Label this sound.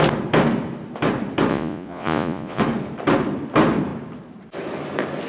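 drum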